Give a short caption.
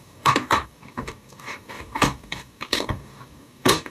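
Plastic clips of a Lenovo IdeaPad 3 laptop's bottom cover snapping loose as a plastic pry tool is worked along the edge. The cover gives a scatter of sharp, irregular clicks, about a dozen.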